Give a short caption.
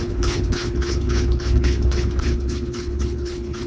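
Hand-held trigger spray bottle pumped over and over, misting water onto seed-starting trays.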